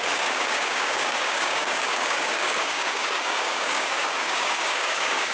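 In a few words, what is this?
rain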